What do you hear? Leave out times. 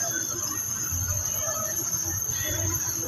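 Outdoor ambience.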